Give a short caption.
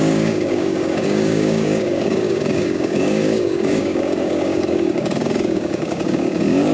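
Dirt bike engine under way, its revs rising and falling again and again as the rider works the throttle along the trail, with a steady rush of wind noise underneath.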